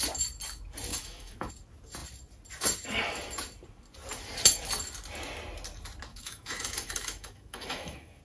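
Heavy breathing from a lifter between deadlift efforts, mixed with scattered light clicks and rattles, the sharpest about four and a half seconds in.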